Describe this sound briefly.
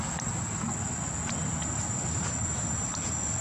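Insects droning steadily at one high pitch in the forest, over a low rumble, with a few sharp clicks.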